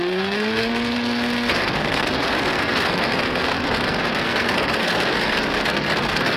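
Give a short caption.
1979 Arctic Cat El Tigre 6000 snowmobile's two-stroke engine running loud at speed.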